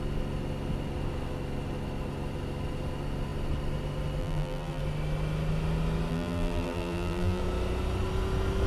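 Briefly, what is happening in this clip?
Triumph Tiger 1050's three-cylinder engine running at a steady cruising pace, with wind rush on the microphone.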